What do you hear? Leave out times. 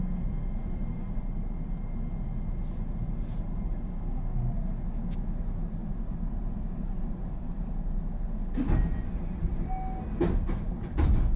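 Interior of a JR West 225-5100 series electric train: a steady low cabin hum.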